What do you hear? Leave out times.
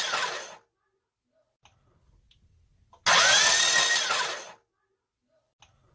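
Honda B21A1 four-cylinder engine turned over on its starter with the cylinder head off and the crankshaft cracked in half.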